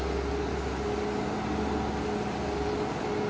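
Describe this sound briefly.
Wheeled excavator's diesel engine idling steadily: a low, even drone with a faint steady hum.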